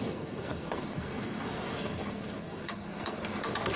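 Water rushing along the hull of an S2 7.9 sailboat under way, with wind buffeting the microphone. A few sharp clicks come late on, and a short loud gush of noise just before the end.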